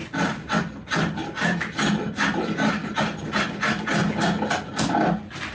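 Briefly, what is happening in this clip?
Drawknife shaving a wooden axe-handle blank: a rapid run of short scraping cuts with a few brief pauses, and a couple of sharper clicks as the blade bites.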